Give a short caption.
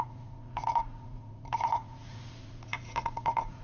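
Carved wooden frog percussion instrument played with its wooden stick.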